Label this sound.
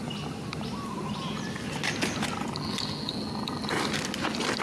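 dry leaves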